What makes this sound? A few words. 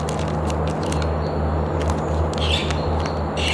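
plastic wrapper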